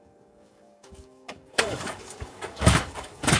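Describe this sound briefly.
Irregular knocks, taps and clicks of an ABS drain pipe being handled and fitted into overhead fittings.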